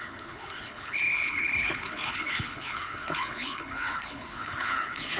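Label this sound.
whistle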